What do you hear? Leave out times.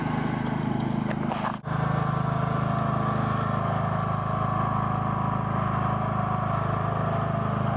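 Craftsman riding lawn tractor with a hydrostatic transmission, its engine running steadily as it is driven through snow and mud.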